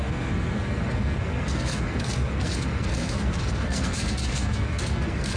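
Tint brush stroking lightener onto a hair section laid on aluminium foil: a run of short, irregular scratchy strokes starting about two seconds in, over a steady low hum.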